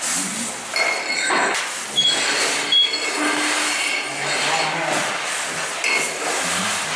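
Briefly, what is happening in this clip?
Firefighters' gear knocking and clinking as crews crawl on a floor in turnout gear and breathing-apparatus air packs. Several sharp knocks are heard, along with short high whistling tones that come and go.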